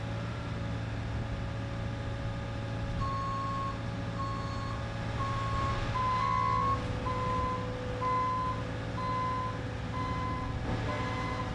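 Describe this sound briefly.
Bobcat T66 compact track loader's diesel engine running steadily while it carries a load.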